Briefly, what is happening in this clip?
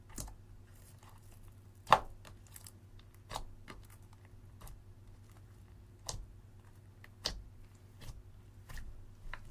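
Clear slime mixed with crushed pink eyeshadow being stretched, folded and squeezed by hand, making scattered sticky clicks and pops.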